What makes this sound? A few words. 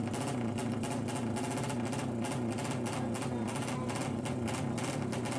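motorcycle engine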